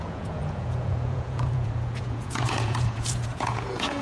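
Racquetball rally on a concrete wall court: sharp pocks of the hard rubber ball off strung racquets and the concrete wall, about five hits starting roughly halfway through, over a steady low hum.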